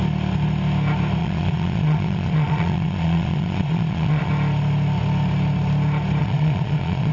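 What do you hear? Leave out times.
DA-100 twin-cylinder two-stroke gas engine of a 40%-scale Super Cub RC float plane, heard loud and close from an onboard camera. It runs at high throttle.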